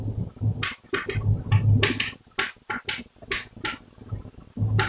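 Chalk on a blackboard: a quick string of about a dozen short scratching strokes and taps as letters and bond lines are drawn.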